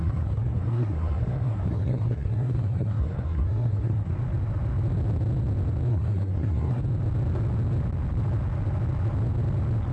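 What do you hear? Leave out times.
Steady, loud low rumble with a faint hum, unbroken throughout.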